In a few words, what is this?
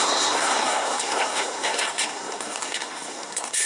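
cordless drill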